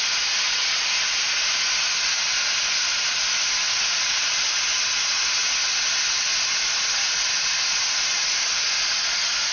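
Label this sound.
hiss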